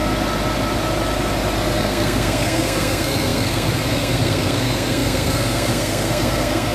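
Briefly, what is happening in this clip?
Steady running noise of chiller-plant machinery, an even mechanical drone with a few faint steady tones over it.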